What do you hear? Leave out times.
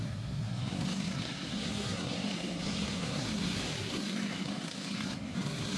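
Lifted square-body Chevy 4x4 engine revving hard while the truck churns through deep mud and water, its pitch rising and falling over and over with the throttle, over the hiss of spraying mud.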